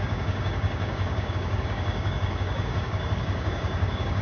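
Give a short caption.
Pickup truck's 7.3 engine idling steadily: an even low rumble that does not change in speed or load.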